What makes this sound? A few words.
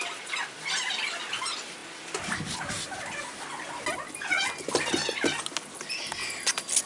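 handling noise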